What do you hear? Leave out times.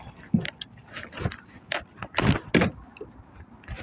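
A series of irregular clicks, knocks and rattles, scattered unevenly with short gaps between them.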